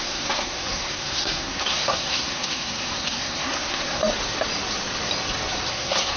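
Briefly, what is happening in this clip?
Scattered light clicks and snaps of dry twigs and kindling being handled, broken and fed into a small wood fire.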